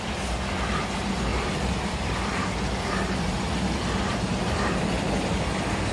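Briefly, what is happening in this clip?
Koi pond waterfall trickling steadily, over a low steady hum.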